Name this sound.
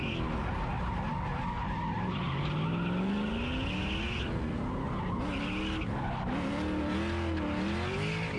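drift car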